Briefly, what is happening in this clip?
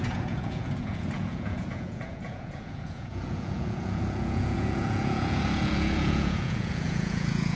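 Motorcycle engine running on the road while towing a food cart, its note rising and easing as it rides.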